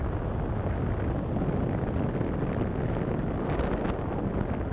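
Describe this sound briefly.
Wind buffeting the microphone of a tandem skydiver's action camera under an open parachute canopy: a loud, steady rushing rumble.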